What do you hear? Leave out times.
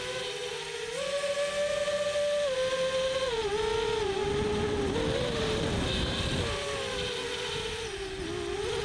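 Four Lumenier Freybott brushless motors spinning Dal Cyclone 5045 props on an FPV racing quadcopter, their whine rising and falling with the throttle.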